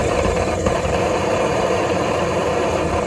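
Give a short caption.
Air-aspirated propane forge burner running at full flame, a loud steady rushing sound with a low rumble underneath.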